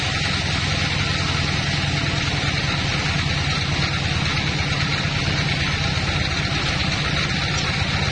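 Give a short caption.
Band sawmill running steadily: a low motor hum under the steady hiss of the band-saw blade cutting through a log.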